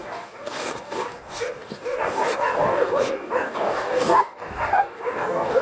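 Several dogs barking and yipping over one another, the calls coming thicker and louder about halfway through.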